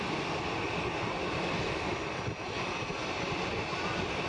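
Jet airliner engines running steadily: a high whine over an even rush.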